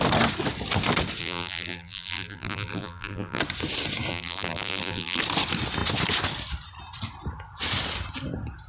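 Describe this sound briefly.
Irregular bursts of rustling and crackling from dry leaves, grass and soil being disturbed as finds and tools are handled on the forest floor, with a few light knocks.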